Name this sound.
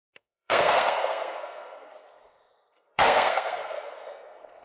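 shotgun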